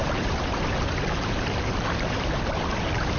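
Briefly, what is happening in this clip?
Steady, unchanging rushing noise, like running water or hiss, with no pitch or rhythm. It is the masking sound bed of a subliminal affirmation track.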